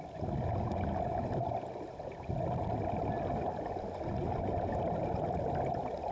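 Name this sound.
air bubbles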